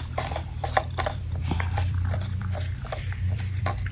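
A cat chewing and crunching carrot topped with dried bonito flakes: a run of small, irregular clicks over a steady low hum.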